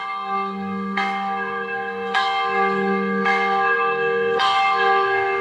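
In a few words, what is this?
bell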